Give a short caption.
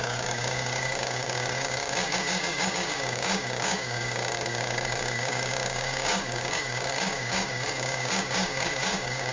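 Traxxas Nitro 4-Tec RC car's nitro engine running on its first start.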